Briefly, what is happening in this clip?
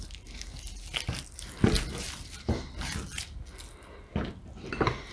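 Boning knife clicking and scraping against a plastic cutting board as raw chicken thighs are deboned, with wet tearing as the meat and skin are pulled apart by hand.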